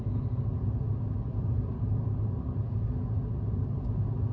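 A car driving, its engine and tyres making a steady low rumble.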